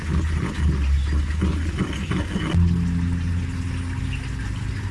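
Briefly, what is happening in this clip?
Stone pestle pounding and grinding dry rice grains in a stone mortar: repeated knocks of stone on stone with gritty crunching as the rice breaks into powder.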